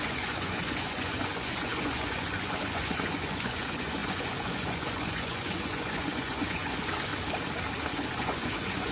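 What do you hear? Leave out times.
Small garden waterfall: several thin streams of water falling down a rock face and splashing steadily into a shallow lily pond.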